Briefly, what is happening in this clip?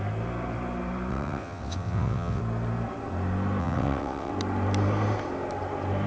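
Yamaha Raptor 700R quad's single-cylinder four-stroke engine under way.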